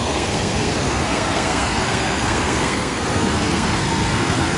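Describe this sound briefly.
A waterfall's rapids: fast, foaming river water rushing over rock in a steady hiss, growing steadily louder as the water gets nearer.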